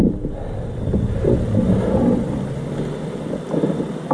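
Low rumble of wind and handling noise on the microphone aboard a kayak, with a short knock near the end.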